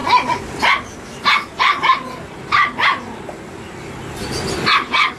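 A puppy yapping in short, high-pitched barks, about nine of them in irregular runs, with a pause in the middle.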